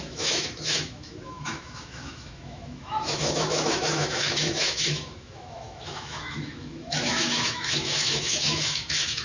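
Earth paint made of soil, glue and water being rubbed onto a sheet of paper to paint a tree trunk: a few short scratchy strokes at first, then two long stretches of quick back-and-forth scrubbing, about three seconds in and again from about seven seconds in.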